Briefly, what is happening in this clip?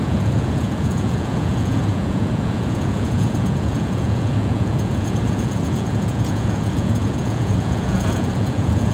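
Steady, deep road and engine rumble inside a vehicle travelling at motorway speed: tyre noise and the drivetrain heard through the cabin.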